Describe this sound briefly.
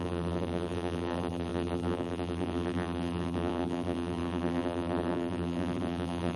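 Freight train rolling past, a steady rumble with no breaks.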